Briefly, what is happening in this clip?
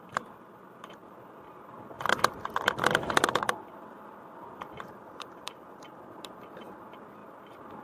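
Steady hum of a car being driven, heard from the cabin.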